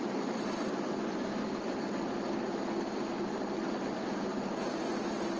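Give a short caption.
Boat's inboard marine diesel engine running loud and steady, heard up close in the engine room. The engine is being pushed hard to drive a grounded, overloaded boat, and the owner fears it is close to breaking.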